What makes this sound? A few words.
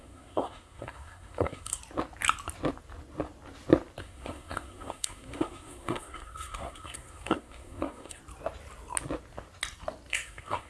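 chewing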